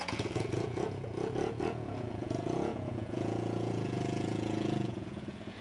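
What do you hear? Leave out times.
Honda XR80's small single-cylinder four-stroke engine running.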